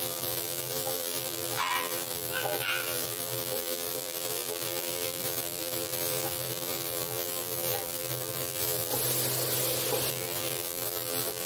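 Chicken strips and sliced onions sizzling in a non-stick frying pan as a wooden spatula stirs them, over a steady low hum. Two short high-pitched yelps break in about one and a half and two and a half seconds in.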